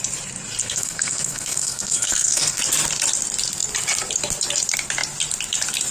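Appalam (papadum) frying in hot oil in a kadai: a dense, steady crackling sizzle of many fine pops, with two sharper knocks in the middle.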